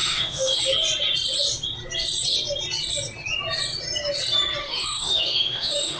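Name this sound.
bird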